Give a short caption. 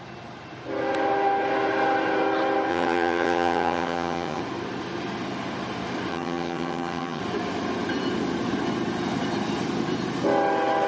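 Diesel freight locomotive's air horn sounding as the CSX train approaches.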